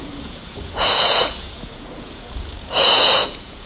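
A woman's sharp, breathy exhalations, two of them about two seconds apart, breathing out on each squeeze of a seated Pilates side crunch.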